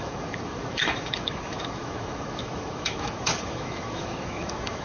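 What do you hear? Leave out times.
Plastic Meccano pieces (strips, nuts, wheels and a plastic spanner) clicking and tapping against each other and a glass tabletop as they are handled and set down. There are a few scattered sharp clicks.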